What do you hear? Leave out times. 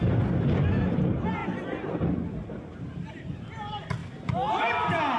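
Volleyball rally: sharp thuds of the ball being struck, with men's voices shouting.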